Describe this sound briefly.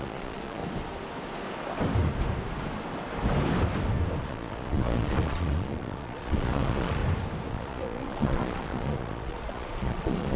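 River rapids rushing and splashing past a drift boat running a riffle, with wind rumbling on the microphone in irregular gusts.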